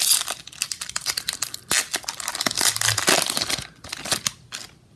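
Foil wrapper of a Topps baseball card pack being torn open and crinkled by hand: a run of sharp crackling tears with one loud snap a little under two seconds in.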